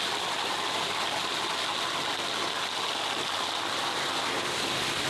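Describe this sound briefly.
Pond water gushing at full pressure out of an open bottom-drain purge pipe onto a concrete floor, a loud, steady rush. The ball valve is off the line, so nothing holds back the flow from the main pond.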